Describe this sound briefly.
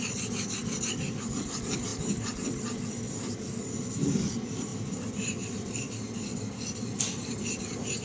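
A 3V-steel knife blade stroked back and forth on a wet Shapton #5000 water stone worked with nagura slurry.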